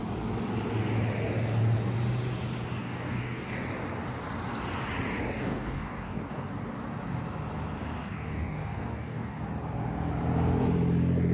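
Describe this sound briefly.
Road traffic passing on a busy multi-lane road, a steady hum of tyres and engines.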